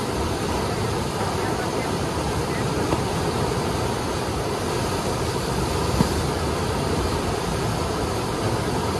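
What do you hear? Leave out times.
Steady rush of the Eisbach's standing river wave, white water churning over the step in the channel, with a few faint short knocks.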